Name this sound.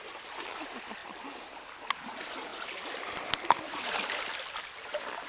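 water splashing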